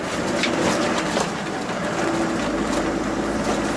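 Steady engine and road noise inside the cab of a Tata Daewoo Prima 5-ton truck while driving, with two faint ticks in the first second and a half.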